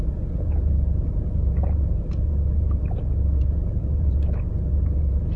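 A person drinking from a plastic cup, with a few faint swallows and small clicks over a steady low rumble.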